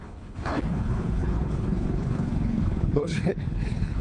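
A motor vehicle's engine running close by in street traffic, a steady low drone that starts about half a second in. A few words are spoken near the end.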